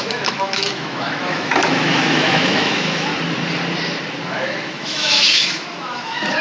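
Metal parts of a VE distributor diesel injection pump being handled as its drive shaft is pushed into the pump housing: a quick run of light clicks, then a sharper knock about one and a half seconds in, with handling noise and a brief hiss near the end.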